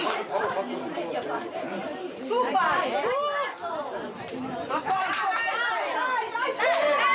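Many voices overlapping at once, calling and chattering: young footballers and onlookers during play at a youth football match.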